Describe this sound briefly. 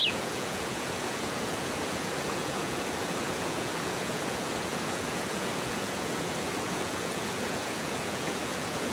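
Small forest stream rushing steadily over rocks in a low cascade.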